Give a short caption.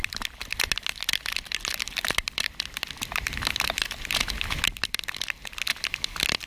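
Rain pattering and crackling as dense sharp ticks on a wearable camera's housing.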